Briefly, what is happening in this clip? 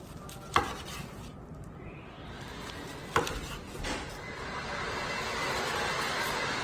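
Chef's knife slicing through a kimbap roll.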